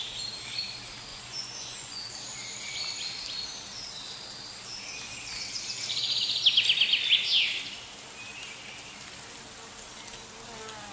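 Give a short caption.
Outdoor small-animal calls.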